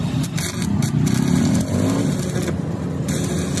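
Factory machinery noise: a steady rough mechanical rumble with a hiss that cuts in and out several times.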